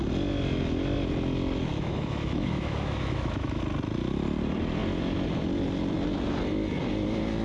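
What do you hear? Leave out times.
Honda CRF250R four-stroke single-cylinder motocross bike being ridden hard around a dirt track, heard on board: the engine revs rise and fall continually through the gears and corners.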